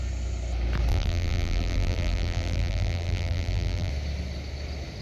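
Diesel truck engine running with a steady low rumble that slowly fades toward the end, with two short clicks about a second in.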